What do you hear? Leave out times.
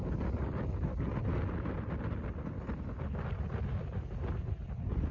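Heavy wind buffeting the microphone, with the small engines of micro F2 stock cars racing round the oval droning faintly underneath.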